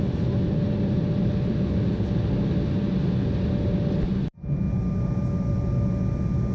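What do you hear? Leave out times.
Steady jet cabin noise of an Embraer 195 in flight: a constant rumble of its turbofan engines and the airflow, with a steady whine.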